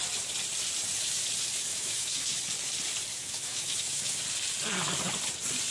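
Water from a garden hose spraying onto a black pig and splashing on the wet pen floor, a steady hissing patter. The pig gives one short grunt about four and a half seconds in.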